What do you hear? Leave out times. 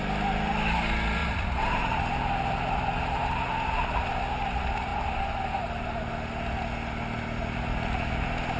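BMW F800GS motorcycle's parallel-twin engine running along a dirt road.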